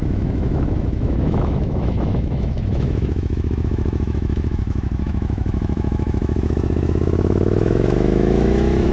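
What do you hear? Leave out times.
Two-up motorcycle engine running under way, with wind rumbling on the microphone.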